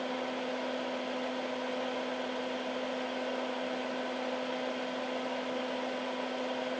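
Steady motor-and-fan hum of a Hakko smoke absorber (a bench fume-extractor fan) running: a constant low hum over an even rush of air.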